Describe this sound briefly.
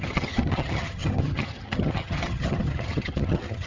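Wide hunting skis crunching and swishing through snow in a steady rhythm of strides, with wind buffeting the microphone in places.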